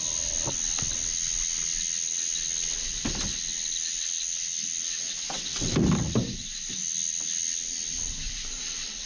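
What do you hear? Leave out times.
Night insect chorus: a steady high-pitched shrilling of crickets and other insects. A few knocks come through it.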